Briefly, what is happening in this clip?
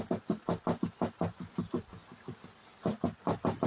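Rapid taps of a paintbrush dabbing oil paint onto a canvas, the canvas knocking with each dab.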